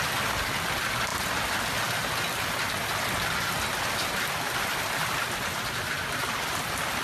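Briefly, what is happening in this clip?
Steady rain falling on flagstone paving and garden plants.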